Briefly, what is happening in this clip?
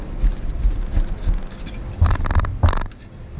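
Handling noise from a Metabo W 22-230 MVT angle grinder, which is switched off, as its plastic wheel guard is worked into place. Scattered clicks and knocks from the guard and the tool body, with a low rumble of the grinder being shifted on the bench.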